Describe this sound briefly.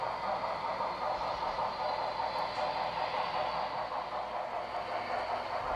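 Sound decoder of an HO-scale Broadway Limited Texas & Pacific steam locomotive model playing a steady, rapid steam exhaust chuff through its small speaker.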